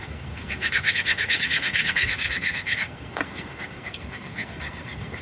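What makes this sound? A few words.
marker pen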